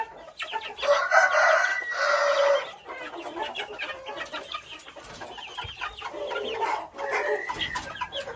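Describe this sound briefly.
Thai game chickens clucking and young birds peeping throughout.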